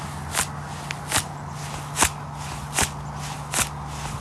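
Sharp slaps repeating at an even pace, about one every 0.8 seconds, over a steady low hum.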